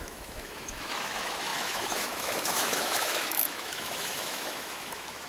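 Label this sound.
sea waves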